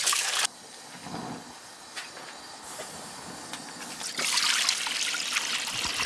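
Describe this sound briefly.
Tap water runs into a bowl of sliced duck meat while hands work and splash it clean.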